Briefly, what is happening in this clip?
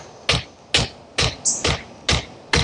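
A wooden baton knocking on the spine of a Battle Horse Knives Tree Frog folding knife, driving its blade down to split a small log.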